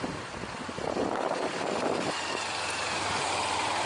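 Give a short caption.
Motorcycle engine idling steadily.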